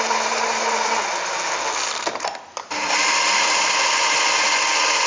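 DeWalt cordless drill-driver running in two spells while driving screws into a clamped trim joint: a steady whine for about two and a half seconds, a short pause, then a louder run from about two and a half seconds in.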